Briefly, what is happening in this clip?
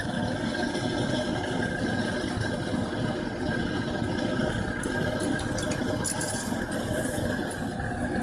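Backyard metal-melting furnace's burner running steadily, a constant noisy rumble.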